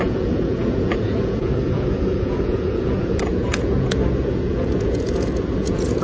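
A steady low rumble with a few small clicks, then the crackle of a tiny quail egg's shell being broken open by fingers near the end.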